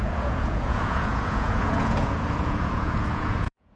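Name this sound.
vehicle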